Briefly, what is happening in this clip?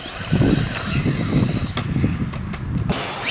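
Radio-controlled off-road race cars' motors whining, rising and falling in pitch again and again as the cars accelerate and brake round the track, over an uneven low rumble.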